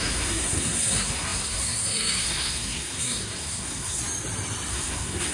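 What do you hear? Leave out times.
CSX intermodal freight train's double-stack container well cars rolling past close by: a loud, steady rumble and rattle of steel wheels on the rails, with some high wheel squeal as the cars take the curve.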